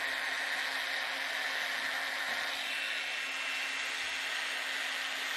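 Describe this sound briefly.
Handheld electric rotary tool running at high speed with a steady whine, its bit grinding old araldite epoxy off the brass Boulle inlay.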